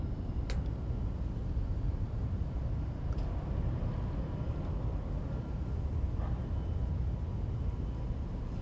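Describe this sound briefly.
Wind rumbling steadily on the microphone.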